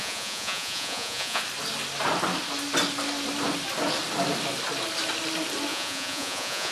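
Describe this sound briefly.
Wood fire crackling in a shallow metal fire pan: a steady hiss with scattered sharp pops.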